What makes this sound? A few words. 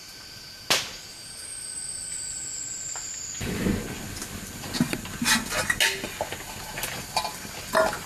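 campfire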